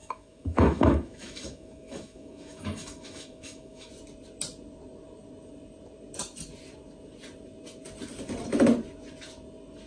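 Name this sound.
knife chopping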